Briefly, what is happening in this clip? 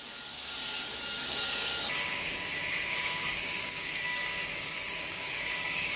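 Belt grinder running, its abrasive belt sanding a wooden axe handle: a steady motor whine over the hiss of sanding, changing abruptly a few times.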